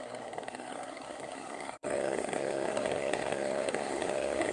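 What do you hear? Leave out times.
Chainsaw cutting through a tree trunk, the felling back cut behind the face notch.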